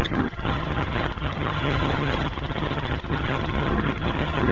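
Shallow stream water rushing loudly right at the microphone, a dense steady noise with no distinct events.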